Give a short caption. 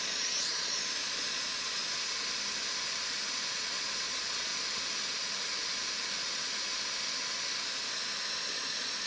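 Hakko FR-810B hot air rework station in cool-down mode: its internal pump keeps blowing air through the handpiece nozzle to cool the heating element after heating has been cancelled, giving a steady hiss.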